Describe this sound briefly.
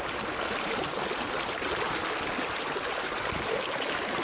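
Shallow river water flowing and trickling steadily.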